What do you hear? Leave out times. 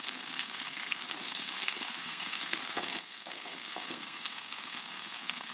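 Salmon and vegetables sizzling in hot pans on a very hot grill: a salmon fillet in a cast iron skillet and vegetables in a paella pan.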